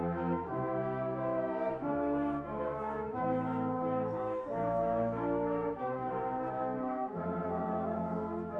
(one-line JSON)
{"title": "Speeches and Brass Band Bad Orb Part 2 - 2018 Gedenken an das Progrom 1938 Teil 2", "date": "2018-11-09 18:25:00", "description": "Brass band and speeches in front of the former synagoge to commemorate the progrom in 1938 that expelled the jews from the small town Bad Orb, this year with a reflection on the World War One. Part two.\nRecorded with DR-44WL.", "latitude": "50.23", "longitude": "9.35", "altitude": "177", "timezone": "Europe/Berlin"}